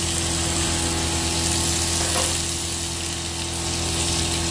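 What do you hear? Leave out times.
Whole chickens sizzling on a perforated grill pan over a charcoal grill.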